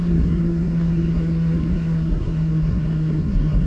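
Boeing 737 airliner taxiing after landing, heard inside the cabin: a steady jet-engine hum over a low rumble. The hum's pitch steps down slightly about halfway through.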